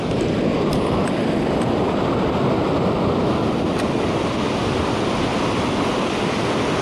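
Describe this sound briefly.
River rapids rushing steadily over rocks, a continuous churn of whitewater.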